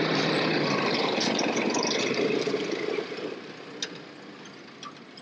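A ute's engine running as the vehicle rolls past over a dirt bush track, then fading steadily away over the next few seconds, with a few small crackles under the tyres as it goes.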